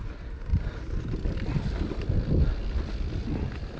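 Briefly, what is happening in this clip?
Electric mountain bike riding a muddy, leaf-strewn dirt singletrack: tyres rolling over the ground and the bike rattling and knocking over bumps, over a steady low rumble.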